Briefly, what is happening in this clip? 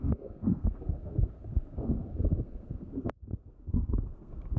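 Water moving and sloshing around a camera held underwater in a shallow creek, heard muffled through the housing, with many irregular knocks and bumps.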